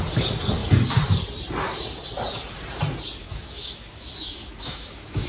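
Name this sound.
bird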